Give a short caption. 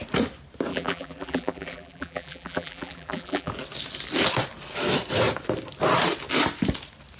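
Shipping package being torn open by hand: irregular crinkling and tearing of packaging.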